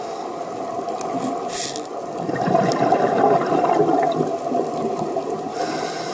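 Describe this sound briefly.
Scuba regulator breathing underwater: a hiss on each inhale alternating with a louder rush of bubbling exhaust on each exhale, about five breaths.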